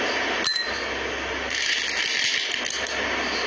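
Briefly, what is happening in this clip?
Small pebbles dropped by hand into a glass tumbler of water, clinking against the glass and the stones already inside.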